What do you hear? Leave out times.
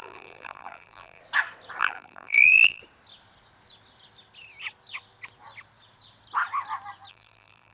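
Pekingese puppies yipping and squealing as they play, in short clusters.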